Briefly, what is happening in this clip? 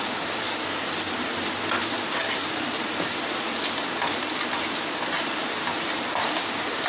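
Wooden spatula stirring and scraping a coconut, sugar and ghee mixture in a non-stick frying pan, with irregular taps and knocks against the pan.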